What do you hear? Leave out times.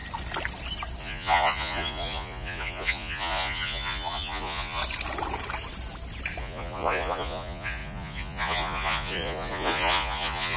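Shallow water splashing and sloshing irregularly as hands grope through it and the mud beneath for fish, with scattered louder splashes.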